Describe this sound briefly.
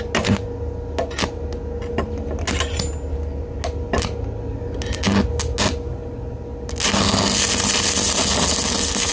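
Metal parts clicking and knocking as they are handled.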